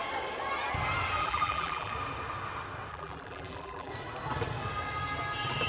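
Voices of players and spectators echoing around a sports hall, with a volleyball bouncing on the court floor a few times in the second half.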